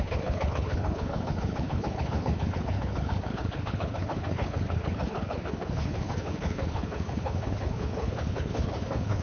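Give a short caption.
Single-cylinder diesel engine of a loaded công nông farm truck running on the move, a steady fast chugging.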